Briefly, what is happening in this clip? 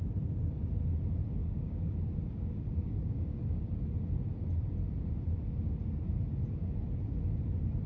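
Steady low rumble inside an Airbus A320 cabin on descent for landing, from the jet engines and air rushing over the airframe, with a faint steady hum above it.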